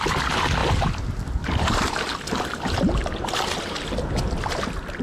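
A hooked bass splashing and thrashing at the water's surface right beside a kayak as it is played in. The splashes come irregularly, one after another.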